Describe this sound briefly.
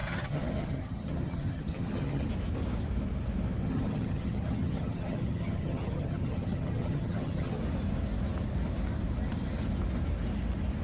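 Several dirt late model race cars' V8 engines running at low speed as the cars roll in line, a steady deep rumble.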